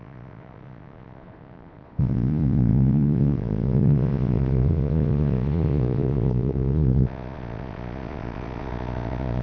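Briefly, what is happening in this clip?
Volvo and Saab cars driving slowly past one after another at low revs.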